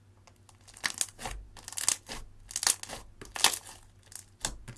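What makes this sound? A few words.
slime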